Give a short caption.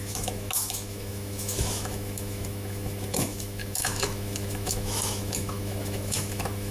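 Scattered small clicks and taps of gloved hands handling an opened Samsung Galaxy S9 Plus's motherboard and frame.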